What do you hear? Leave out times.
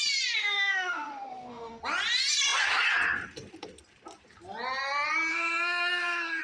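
Two cats caterwauling at each other in a standoff before a fight: long, wavering yowls that rise and fall, one after another with hardly a break.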